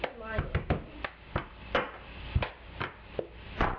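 A plastic cup knocked and slapped on a table by hand, about a dozen sharp knocks at uneven spacing, the loudest about two seconds in and again near the end.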